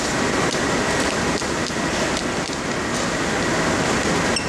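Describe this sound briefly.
Steady hubbub of a spectator crowd in an indoor badminton hall.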